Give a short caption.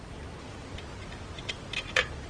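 Bicycle headset parts being fitted by hand on the fork's steerer tube.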